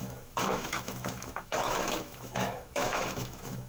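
Metal digging tool chopping and scraping into hard, stony white earth, three main strokes about a second apart with smaller scrapes and scattering soil between them.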